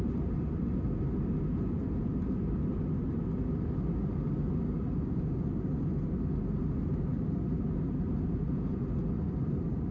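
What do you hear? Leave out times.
Airbus A320 jet engines at takeoff thrust during the takeoff roll, heard inside the cabin: a loud, steady roar with a low rumble and a faint steady whine on top.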